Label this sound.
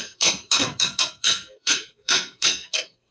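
knocking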